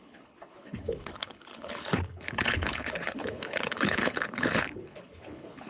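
Metal jigs and their hooks clattering and clicking against a clear plastic tackle tray as a hand rummages through it, a busy run of rattles from about half a second in until about four and a half seconds in.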